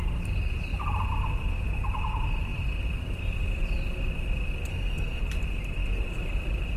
BiHu Park, Taipei City - in the Park
Frogs sound, Insects sound, Birdsong, Traffic Sound
Taipei City, Taiwan, 4 May 2014